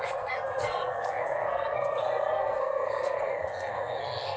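Mica-ribbon kite hummers (sendaren) on many kites aloft, droning together in a steady, continuous hum.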